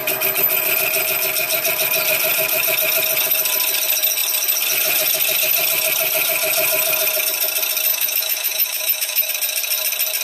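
Sieg SX2P mini mill running a slitting saw at about 450 RPM, cutting a 1.5 mm screwdriver slot into a steel pin: a steady machine whine with a fast, regular pulse from the saw. The lower part of the sound fades about seven and a half seconds in.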